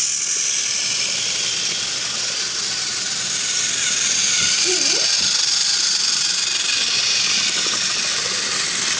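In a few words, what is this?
toy train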